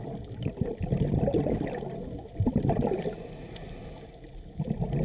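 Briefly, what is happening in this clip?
Scuba regulator breathing underwater.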